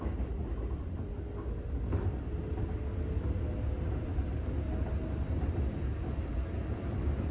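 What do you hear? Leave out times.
Keikyu 600 series electric train running, heard from inside the car. Its Toyo GTO-VVVF inverter and traction motors give a whine that climbs slowly in pitch as the train gathers speed, over a steady low rumble of wheels on rail.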